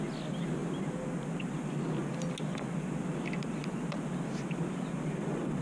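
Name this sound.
bird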